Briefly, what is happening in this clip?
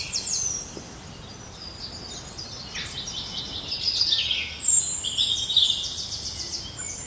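Garden songbirds singing in bursts of high, fast, twittering phrases.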